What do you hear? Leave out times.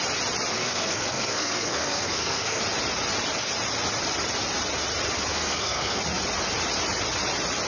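Heavy rain falling, a steady, even hiss that holds at the same level throughout.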